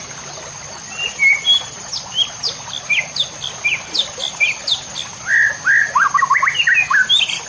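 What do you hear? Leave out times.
Birds chirping and twittering in many short, quick calls.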